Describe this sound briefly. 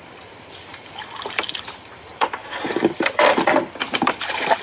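Bamboo raft being poled along a river: the bamboo pole splashes and knocks in the water.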